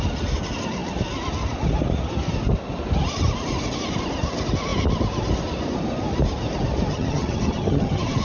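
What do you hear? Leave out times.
Small electric motors of RC scale crawler trucks whining faintly as they drive up through loose sand, under a low rumble with frequent short thumps and clicks.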